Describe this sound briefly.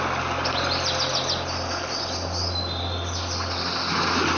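Ambience track: a steady rushing noise like surf or wind over a low steady hum.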